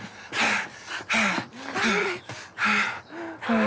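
Heavy panting: about five loud, gasping breaths, roughly one every 0.7 s, each with a short voiced catch, from someone out of breath after a struggle.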